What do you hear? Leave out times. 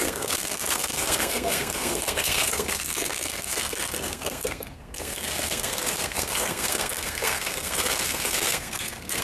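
Aluminium-foil burrito wrappers crinkling and being crumpled by hand close to the microphone.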